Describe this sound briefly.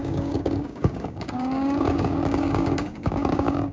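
Car engines running with a steady exhaust drone.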